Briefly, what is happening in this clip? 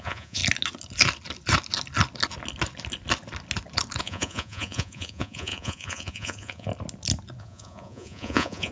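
Close-miked chewing and crunching of raw Chinese herring and its dressed vegetable salad, a dense run of wet clicks and crunches with a few short lulls.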